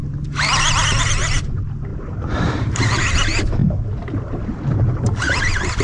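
Conventional fishing reel cranked in three short spells of about a second each while a heavy fish is pumped up from the bottom, over the steady low hum of an idling boat engine.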